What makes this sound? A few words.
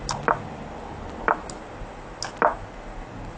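chess move clicks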